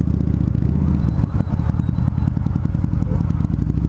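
Harley-Davidson V-Rod Muscle's liquid-cooled Revolution V-twin, breathing through Vance & Hines Competition Series slip-on mufflers, running at low, steady revs as the bike rolls slowly through traffic, with a steady rapid exhaust pulse.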